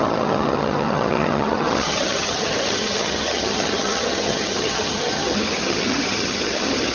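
Train noise at first, then from about two seconds in a loud, steady hiss of steam escaping from a standing steam locomotive. The hiss grows sharper and brighter near the end.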